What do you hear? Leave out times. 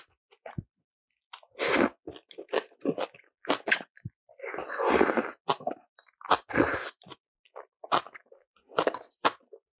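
Close-miked mukbang eating sounds: steady chewing and crunching of spicy kimchi, with many short wet clicks and a few longer slurps of black bean noodles.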